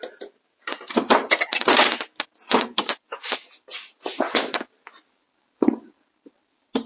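Metal clunks, knocks and scraping as the Suzuki TS185's engine is worked loose and lowered out of the motorcycle frame, busiest from about a half to four and a half seconds in and loudest around one and a half seconds in, with two single knocks near the end.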